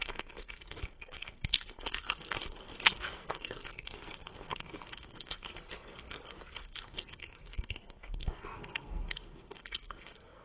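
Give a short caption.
Close-miked chewing of squid ink pasta with shrimp: wet mouth sounds and a dense run of small clicks and crackles.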